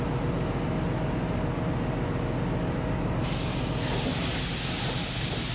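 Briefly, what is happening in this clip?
Loud, steady machinery noise and a strong hiss of compressed air as the Mitsui B&W 6S60MC-C two-stroke crosshead main engine is turned over on starting air with its indicator cocks open, blowing the cylinders through to check for water, oil or fuel before starting.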